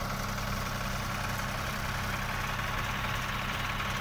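Diesel tractor engines running steadily at low revs, an even low drone with no change in pitch.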